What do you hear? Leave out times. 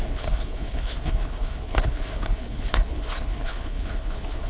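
Glossy Topps Gold Label baseball cards handled and sorted by hand: faint, irregular flicks and slides of card against card.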